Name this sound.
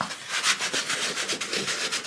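scraping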